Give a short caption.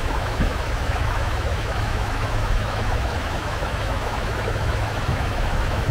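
A mountain stream running steadily, a faint, even rush of water.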